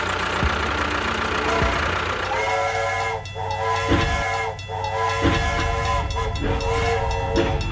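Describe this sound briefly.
Toy steam train sound: a steady chugging run.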